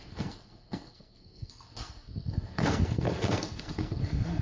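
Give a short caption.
Handling of a shipping box and its packaging.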